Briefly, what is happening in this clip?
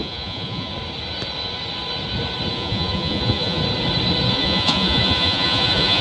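DB class 101 electric locomotive passing close while hauling Intercity coaches: a steady high electrical whine over the low rumble of its running gear, growing louder as it comes near.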